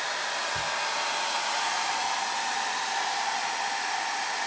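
Handheld hair dryer running steadily on a constant rush of air with a steady whine in it.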